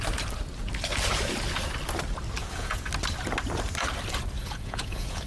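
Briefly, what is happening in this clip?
Water sloshing and splashing as a hooked bowfin is landed at the bank, mixed with scattered sharp clicks and knocks.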